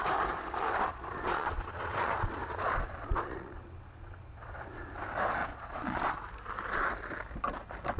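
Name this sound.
footsteps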